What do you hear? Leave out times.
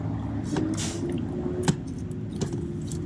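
Long ratchet with a socket and extension knocking and scraping lightly against metal while it is worked onto a bolt head by feel, a scatter of short clicks over a steady low hum.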